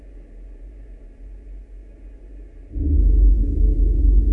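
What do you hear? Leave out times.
Simulated road noise, a steady low rumble, as heard in an active-noise-cancellation test of Sony over-ear headphones.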